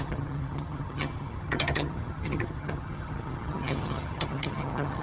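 Ball joint press being tightened with a wrench on a VW Beetle's front tie rod end: scattered sharp metal clicks and creaks from the tool and joint, with a short cluster about one and a half seconds in. A steady low rumble runs underneath.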